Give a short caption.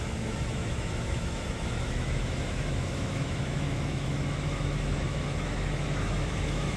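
Chainsaw cutting into a large maple trunk.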